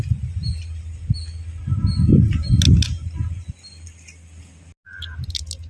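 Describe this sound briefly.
A cooked crab's shell and claw being cracked and pulled apart by hand, giving sharp snaps and crackles in scattered clusters over low handling bumps.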